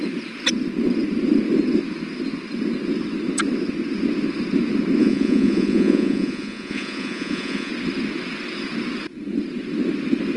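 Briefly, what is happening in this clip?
Steady, loud rushing outdoor background noise on the nest-cam microphone.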